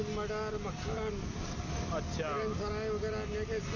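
Voices talking, too unclear for the words to be made out, over the steady rumble of road and wind noise from a moving open battery-powered rickshaw in city traffic.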